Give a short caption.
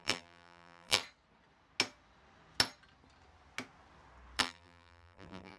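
Hammer blows on a steel chisel held in locking pliers against a CV joint on a drive axle clamped in a vise, trying to drive the joint off the shaft.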